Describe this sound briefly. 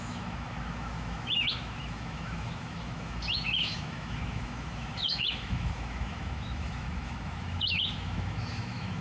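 A small bird chirping.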